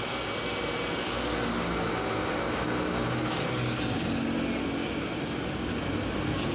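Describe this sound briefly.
Hot-air rework station blowing on a TV panel's circuit board to desolder the burned VGL switching transistor.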